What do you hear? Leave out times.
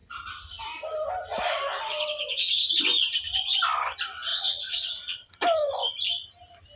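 Chickens calling.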